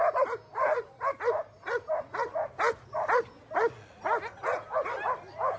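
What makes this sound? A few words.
dogs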